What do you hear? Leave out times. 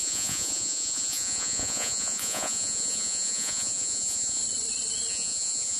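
Insects, crickets or similar, trilling steadily at a high pitch.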